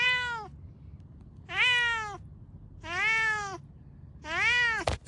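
A stressed domestic cat meowing four times, each meow about half a second long and rising then falling in pitch, roughly a second and a half apart. A few sharp clicks follow near the end.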